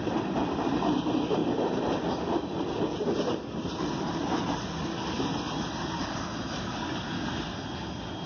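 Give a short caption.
Freight cars of a passing Norfolk Southern train rolling by on the rails.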